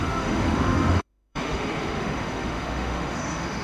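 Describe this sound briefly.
Steady traffic noise of a busy bus station, with diesel buses running.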